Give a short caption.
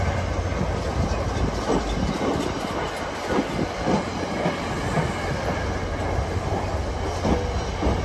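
Passenger train of coaches rolling past close by behind a diesel locomotive.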